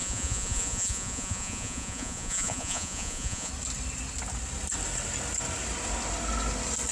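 Eating a salad inside a car: a plastic fork clicking and scraping against a plastic salad bowl, and chewing, with scattered sharp clicks, the loudest about five seconds in. A steady low rumble of the car interior runs underneath.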